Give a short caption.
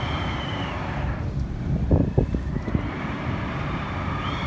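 Strong wind rushing over a phone's microphone on the open deck of a ship at sea, with a steady high whistle that wavers slightly in pitch.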